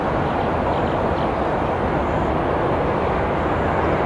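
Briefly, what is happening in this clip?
Twin-engine Boeing 767 freighter on final approach, its jet engines heard as a steady rushing drone that slowly grows louder as the plane nears.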